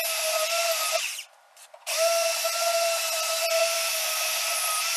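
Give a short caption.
Handheld portable band saw cutting square steel tubing.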